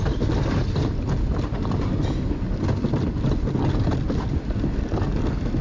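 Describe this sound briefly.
Alpine mountain coaster cart running fast down its tubular steel track with the brake left off: a continuous loud rumble and rattle of the wheels on the rails.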